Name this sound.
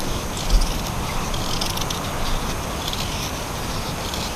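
leaf rustling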